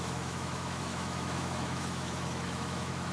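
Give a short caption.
Farm tractor engine running steadily while it pulls a rotary hay rake through cut grass.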